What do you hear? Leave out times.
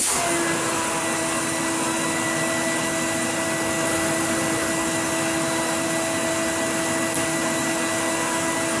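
1988 Numatic Henry HVR200 vacuum cleaner motor running steadily on newly fitted carbon brushes.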